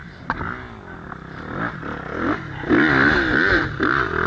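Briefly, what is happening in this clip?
Enduro dirt bike engine running with the throttle blipped, the revs rising and falling over and over.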